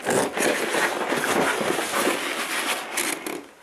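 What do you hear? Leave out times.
Packing tape being pulled and torn off a cardboard box.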